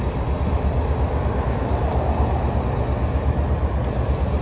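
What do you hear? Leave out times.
Steady low rumble of road traffic.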